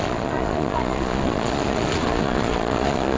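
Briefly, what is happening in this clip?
Rapid-transit train running along its track, heard from inside the front car: a steady rumble of wheels on rail with a faint steady whine, growing slightly louder.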